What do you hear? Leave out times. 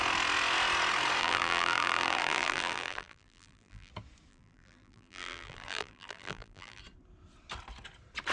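DeWalt 20-volt cordless reciprocating saw running.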